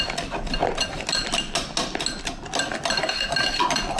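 Wire whisk beaten fast by hand against a ceramic bowl, a rapid, uneven clinking and scraping, as coffee, sugar and water are whipped into dalgona foam.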